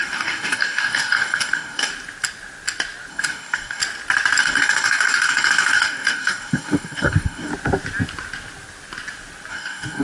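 Paintball markers firing: scattered single shots, then a rapid, evenly spaced string of shots lasting nearly two seconds about three and a half seconds in, the loudest part. A few dull thumps follow.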